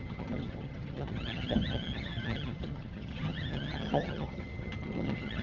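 Fishing reel squealing in three wavering bursts of about a second each while a fish is cranked up on a heavily bent rod, over a steady low rumble from the boat.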